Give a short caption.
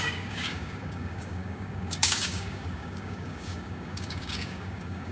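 Steady low hum of the glassworks' furnace and glory-hole equipment.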